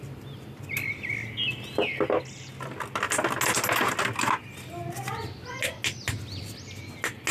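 Thin clear plastic blister tray crinkling and clicking as small plastic action figures are handled and pulled out of it: a string of sharp clicks, busiest about three and a half seconds in. Birds chirp faintly in the background.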